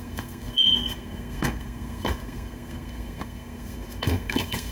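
Handling knocks and clicks of an eyeshadow palette being worked into its sleeve: a few scattered taps, the loudest about a second in with a brief high tone beside it, then a quick cluster near the end.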